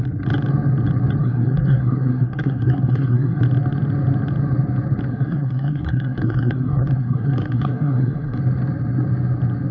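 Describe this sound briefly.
Mountain bike riding along a leaf-covered woodland trail: steady rumble of tyres and frame.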